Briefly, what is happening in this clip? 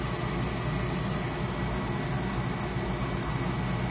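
New draft inducer motor on an ICP 90% gas furnace running steadily: a fan rush with a faint steady whine. The pressure switch is not closing, so the burners stay unlit, because the restrictor plate needed with the new inducer was left out.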